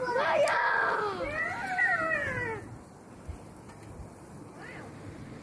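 A child's high-pitched calling out with no clear words, its pitch sliding up and down, for about three seconds before it stops.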